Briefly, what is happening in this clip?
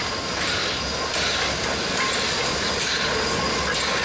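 Small steam tank locomotive passing slowly at close range, its exhaust chuffing in a slow, repeated beat over the running noise of the engine and carriages, growing louder as it draws level.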